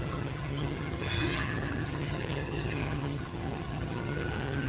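Indistinct voices in the distance, with short high calls, over a steady low background rumble.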